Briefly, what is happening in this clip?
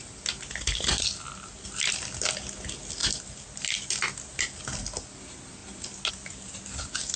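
Dry soap crunching and crackling as it is cut and crushed: irregular crisp crackles with a few louder snaps among them.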